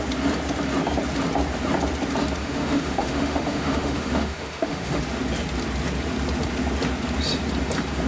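Composite slowpitch softball bat being turned through a hand-operated bat roller for break-in: light, irregular ticking and crackling as the barrel rolls under pressure, over a steady low hum.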